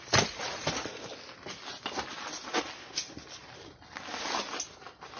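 Rustling, scraping and scuffing handling noise from a phone being carried, with footsteps on dirt and stone as the holder clambers down a bank, in irregular short crackles.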